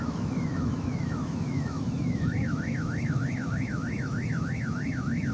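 Car alarm siren sounding: a run of falling sweeps about two a second, switching about halfway through to a fast up-and-down warble, over a steady low rumble.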